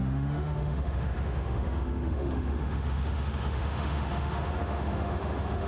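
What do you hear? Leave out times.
Car engines: a steady low engine drone.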